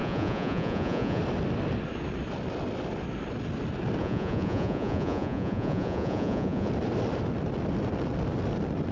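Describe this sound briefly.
Boeing 777-300ER's twin GE90-115B turbofans at take-off thrust as the airliner takes off and passes.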